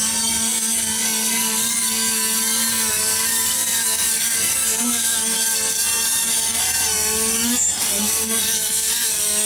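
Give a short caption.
Handheld electric rotary tool spinning a buffing wheel on a metal medal coated with liquid polishing compound.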